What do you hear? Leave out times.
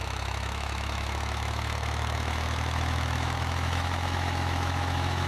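Swaraj 960 FE tractor's diesel engine running steadily under load as it pulls a cultivator through dry soil.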